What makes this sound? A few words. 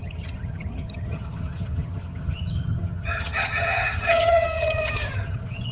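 rooster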